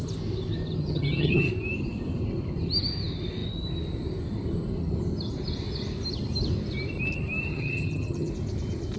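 Open-air pasture ambience: a steady low background noise with faint birdsong over it, two groups of short chirps and one longer whistled note about three seconds in. A single soft thump about one and a half seconds in.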